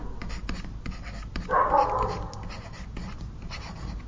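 Handwriting strokes: a pen tip scratching and tapping on a writing surface in short, quick strokes.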